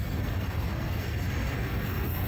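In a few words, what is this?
freight train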